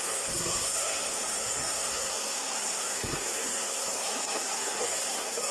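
Handheld hair dryer running steadily, blowing air to dry a wet puppy, with a few low thumps along the way.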